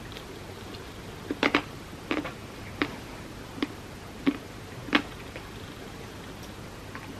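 Chewing a bite of a Magnum Raspberry Swirl ice cream bar: about seven short, sharp crunches and clicks of the hard chocolate coating between about one and four and a half seconds in.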